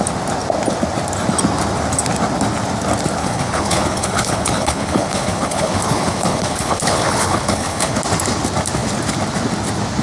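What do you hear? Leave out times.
Tennessee Walking Horse's hooves striking the ground as it is ridden at a brisk gait: a quick, uneven patter of hoofbeats.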